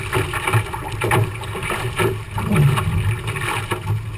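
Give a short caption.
Water rushing and splashing past the hull of a Moth sailing dinghy under way, with wind on the microphone and occasional sharp knocks from the boat.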